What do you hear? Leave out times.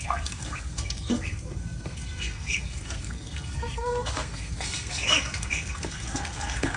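A mixed flock of chickens and Muscovy ducks, with hens clucking and scattered bird calls throughout.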